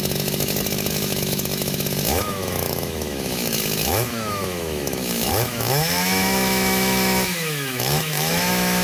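Shindaiwa S231 23cc two-stroke brush cutter engine on a test run: it idles steadily, is revved three times in quick blips, then held at high revs twice with a short drop between. It picks up sharply, very punchy for a 23cc engine.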